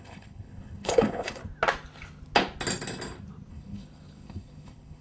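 A painting tool scraped across canvas: three short rasping strokes, the last and longest one about two seconds in, with a few faint clicks between them.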